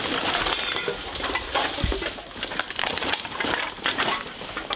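Plastic garbage bags crinkling and rustling as they are grabbed and shifted, with scattered sharp clicks and knocks from loose trash among them.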